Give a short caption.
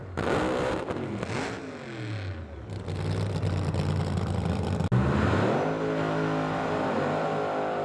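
Drag racing cars' engines revving hard, the pitch rising and falling sharply during a burnout.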